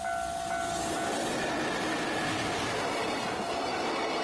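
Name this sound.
freight train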